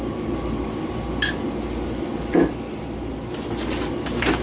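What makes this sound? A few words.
plastic bag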